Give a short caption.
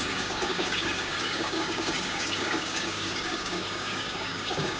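Milky liquid poured slowly from a plastic jug through a cloth-lined strainer into a pot in a steel sink: a faint, steady trickle of liquid.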